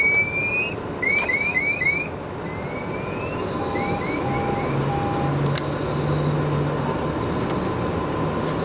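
Airport crash rescue truck running at a fire scene: a steady rumble and hiss. Over it come a series of quick, high rising chirps in the first half and three short beeps about four seconds in.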